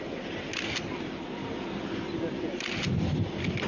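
Camera shutters clicking in quick pairs, three times, over steady outdoor background noise, with a brief low rumble about three seconds in.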